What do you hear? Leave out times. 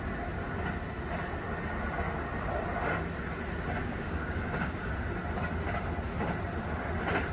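Kintetsu Urban Liner limited express train running, heard from inside the driver's cab.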